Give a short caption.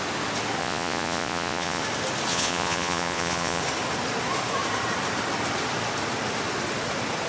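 Steady rushing noise inside a moving transit car.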